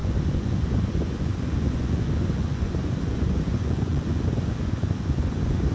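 Steady rumbling noise, heaviest in the low end and fluctuating unevenly, that covers any sound the dog makes.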